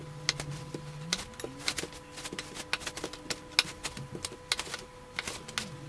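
Kitchen knife cutting a raw sausage into short pieces on a plastic cutting board: a string of irregular light clicks and taps as the blade meets the board. A faint steady hum runs underneath.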